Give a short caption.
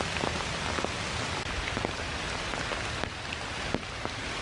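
Rain falling on wet leaves and the forest floor: a steady hiss with frequent sharp taps of single drops landing close by.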